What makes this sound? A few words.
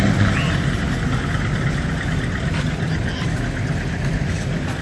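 car engine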